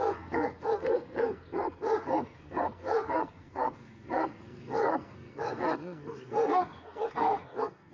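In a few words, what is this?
dog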